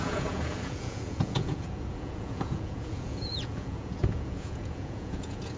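Light handling clicks and knocks as a padlock is set into a small bench vise and clamped, with a brief high squeak about three and a half seconds in.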